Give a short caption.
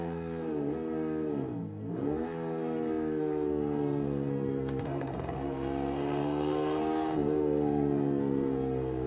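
Yamaha Jupiter MP2 single-cylinder four-stroke engine with a Creampie CP2 RX racing exhaust, loud and under load on a motorcycle dyno. The revs climb slowly, drop sharply and climb again several times, as the bike is pulled through the gears on the rollers.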